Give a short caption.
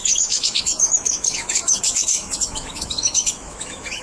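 Juvenile European goldfinches twittering: rapid, high chirps in dense clusters.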